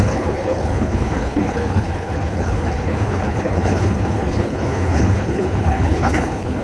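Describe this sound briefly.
Electric commuter train running along elevated track, heard from inside the passenger car.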